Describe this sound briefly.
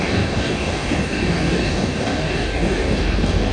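Freight train of tank cars rolling past with a steady low rumble.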